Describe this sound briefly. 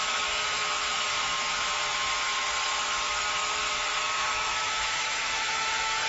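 Small Dremel-clone rotary tool running at its slowest setting, its buffing wheel polishing the steel trigger sears of an Air Arms CD trigger to a mirror finish. A steady whine that drifts slightly in pitch now and then.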